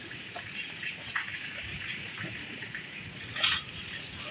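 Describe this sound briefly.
Rain falling steadily, with scattered drops tapping close by.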